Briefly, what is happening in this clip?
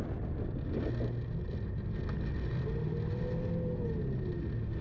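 Jet boat under way, its inboard engine running steadily with a constant low rumble and rushing water and wind noise.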